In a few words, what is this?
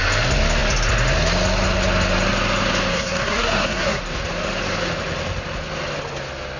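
truck engine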